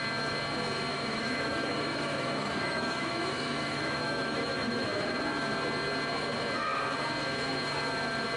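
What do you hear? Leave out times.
HumminGuru ultrasonic vinyl record cleaner running with a steady whine made of several tones.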